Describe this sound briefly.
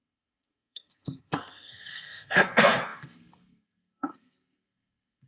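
A man coughing and clearing his throat.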